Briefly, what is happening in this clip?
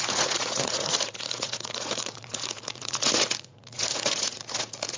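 Clear plastic packaging crinkling and rustling, continuous and crackly, as a new set of doggie diapers is handled and taken out of its bag.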